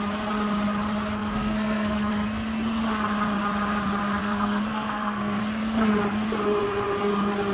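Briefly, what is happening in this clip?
Electric palm sander with 120-grit paper running steadily while sanding the factory varnish off a wooden axe handle.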